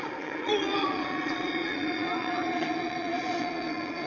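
A TV football commentator's long goal cry from the match broadcast playing in the room: a single note held for about three seconds, starting about a second in, over the broadcast's background noise.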